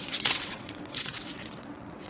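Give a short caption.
Paper wrapping crinkling and rustling in short bursts as it is slid off a watch box, with light handling of the box.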